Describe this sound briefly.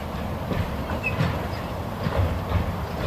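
Narrow-gauge Decauville 0-4-0 steam locomotive hauling passenger coaches, approaching and running past, getting gradually louder. Wheels click over the rail joints, more often and more loudly as it nears.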